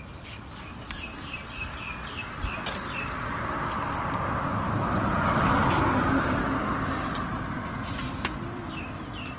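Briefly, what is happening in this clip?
Road traffic passing: two vehicles swell up and fade away.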